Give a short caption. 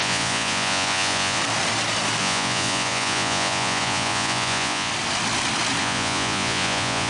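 ATR 72 twin-turboprop freighter taxiing at close range, its engines and propellers running in a steady drone with a whine on top.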